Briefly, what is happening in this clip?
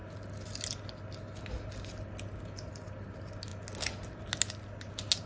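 Shells being peeled by hand off thawed raw shrimp.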